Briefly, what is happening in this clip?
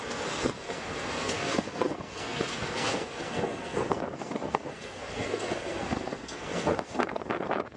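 Cars of a CN intermodal freight train rolling past: a loud, steady rumble of steel wheels on the rails, broken by repeated sharp clacks from the wheels.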